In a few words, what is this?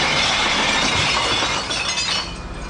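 garbage truck compactor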